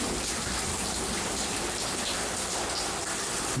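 Slow, steady drizzle falling, an even hiss of rain with a few separate drop ticks.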